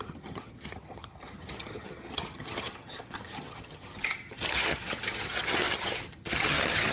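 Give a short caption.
A knife blade slicing and scraping through packing tape on a cardboard box, heard as a few scattered sharp scrapes and ticks.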